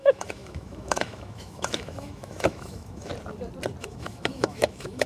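A string of irregular light clicks and knocks, coming faster toward the end.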